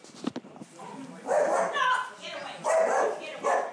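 A dog barking several times close to the microphone, starting about one and a half seconds in.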